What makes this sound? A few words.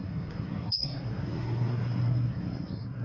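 lovebird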